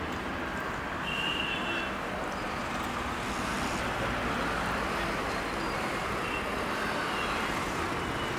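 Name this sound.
road traffic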